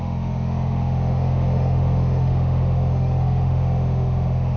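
MTD lawn tractor's engine running at a steady speed, a little louder about half a second in.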